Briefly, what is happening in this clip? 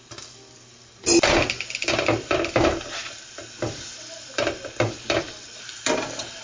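Hotteok pancakes frying in oil in a nonstick pan, a soft sizzle that slowly grows.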